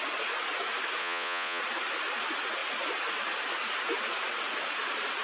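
Steady, even rush of stream water.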